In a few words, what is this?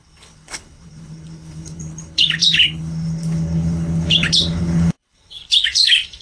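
prinia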